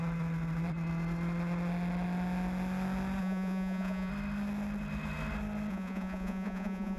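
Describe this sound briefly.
Sports motorcycle engine heard from the bike itself at track speed.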